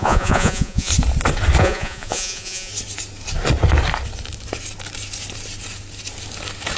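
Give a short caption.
Hands crushing and crumbling lumps of reformed gym chalk in a tray of loose chalk powder: a continuous crunchy crackle as lumps break up and powder falls from the hands.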